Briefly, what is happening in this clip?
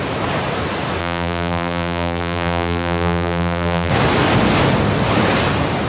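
Ocean surf, waves breaking and washing in, swelling and falling back several times.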